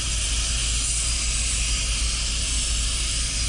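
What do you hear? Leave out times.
Steady hiss of steam escaping from the vent of an aluminium Afghan kazan pressure cooker that is up to pressure.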